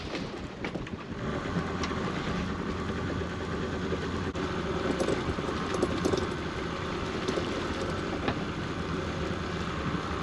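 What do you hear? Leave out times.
Boat engine and pot-hauling winch running steadily while a string of lobster pots is hauled.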